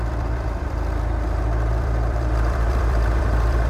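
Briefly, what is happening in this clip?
Car driving, heard from inside the cabin: a steady low rumble of engine and road noise.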